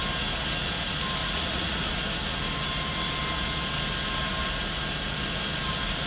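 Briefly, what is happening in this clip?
Loaded freight train rolling at low speed past and away from the crossing, heard from inside a car. A steady rumble runs under a thin, high wheel squeal that wavers slightly in pitch throughout.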